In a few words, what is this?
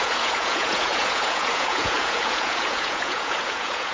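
water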